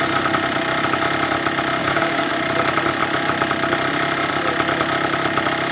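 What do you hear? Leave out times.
Auto-rickshaw's small single-cylinder engine running under way, heard from inside the cabin: a steady drone with a fast, even pulse.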